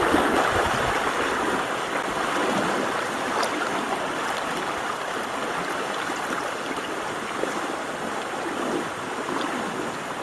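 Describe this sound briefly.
Feet wading and splashing through a river running about four feet above normal.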